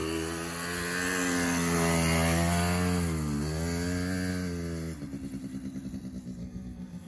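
Small quad (ATV) engine revving, its pitch rising and falling with the throttle, with two brief dips. About five seconds in it gives way to a steady, rapidly pulsing engine note.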